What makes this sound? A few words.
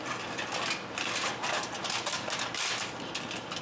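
aluminium foil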